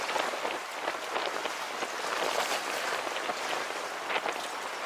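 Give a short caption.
Choppy sea water splashing and lapping against the side of a fishing boat: a steady hiss dotted with many small crackles.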